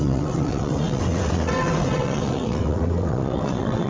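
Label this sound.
traffic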